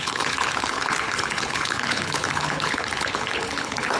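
A group of people clapping, a dense irregular patter of hand claps, with one louder clap close by about four seconds in.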